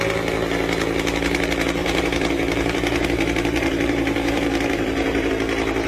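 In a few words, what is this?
car engine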